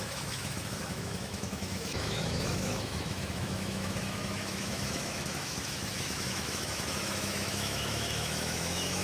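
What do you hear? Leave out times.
Engine of a vehicle running as it drives through a flooded street, under a steady hiss of heavy rain and rushing water.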